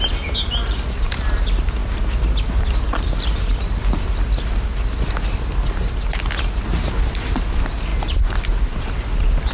I was on a walk with my 10 months old nephew, trying to make him fall asleep. I use to walk him there quite often and even now, when the spring is in bloom, the walk was full of sounds - birds, bees, horses by the side, water and sometime you can hear my nephew blabbing. Wish you would be there with me!